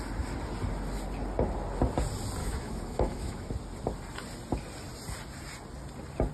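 Hands fumbling along the front of a pickup's hood and grille, searching for the hood latch: about half a dozen sharp knocks and clicks against the plastic, three of them louder, over a low rumble.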